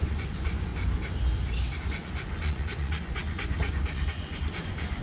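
Rottweiler panting with its tongue out, over a steady low rumble.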